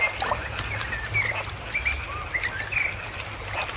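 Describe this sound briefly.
Forest ambience full of short bird chirps and calls.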